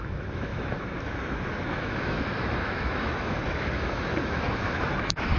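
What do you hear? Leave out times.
Seawater sloshing and splashing right at the microphone, with wind on the microphone.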